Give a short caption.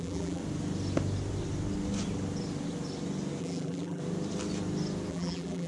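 A steady low mechanical hum with several level tones.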